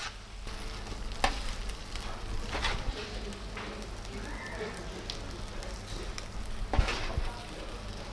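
Corn kernels and melting cheese sizzling on a hot flat-top griddle while metal spatulas scrape and toss them, with a few sharp scrapes and clacks of the spatulas on the griddle.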